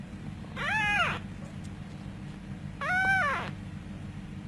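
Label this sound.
kitten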